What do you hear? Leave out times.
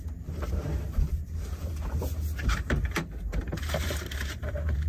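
Items being rummaged through and moved about in a truck cab's overhead storage locker: scattered clicks, knocks and rustling, over a steady low hum.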